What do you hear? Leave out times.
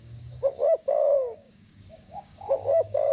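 Spotted dove cooing.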